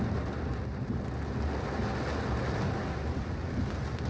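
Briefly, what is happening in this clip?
Heavy rain drumming on a moving car, with a steady low rumble underneath; the hiss swells and eases several times.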